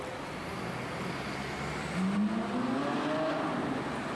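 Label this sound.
car engine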